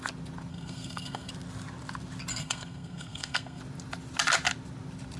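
Small plastic clicks and taps from miniature toy bookshelves being handled, with two sharper knocks about four seconds in, over a steady low hum.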